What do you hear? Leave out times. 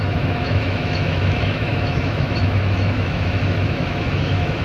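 Steady low hum of a large cruise ship's engines and onboard machinery as the ship moves slowly past, with a few faint steady tones riding on top.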